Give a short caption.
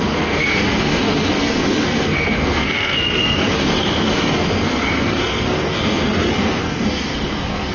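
Tokyo Metro Ginza Line 01 series subway train pulling into a station and slowing.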